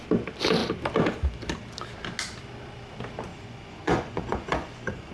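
Scattered light clicks and taps of handling small parts, with a brief faint voice about half a second in.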